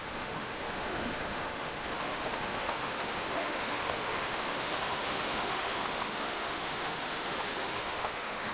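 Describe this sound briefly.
Spring water rushing steadily over a low rock ledge into a creek.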